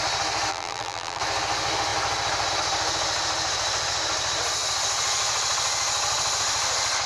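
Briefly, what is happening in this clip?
A sawmill band saw blade ripping lengthwise through a thick, wide wooden slab.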